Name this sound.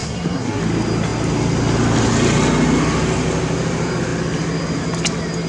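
vehicle engine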